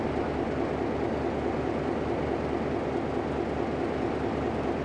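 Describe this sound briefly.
CFL 1604 diesel-electric locomotive (1955) standing still with its diesel engine running steadily at idle.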